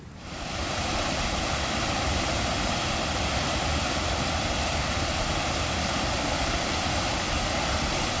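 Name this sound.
waterfall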